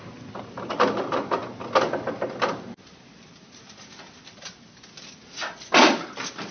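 Handling of a wooden door: small clicks of the handle and latch, with one sharp knock about five and a half seconds in. Before that, scattered shuffling and knocking.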